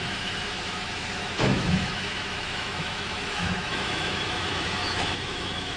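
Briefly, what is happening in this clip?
Steam hissing from an SR U-class 2-6-0 steam locomotive standing in steam, with a few knocks.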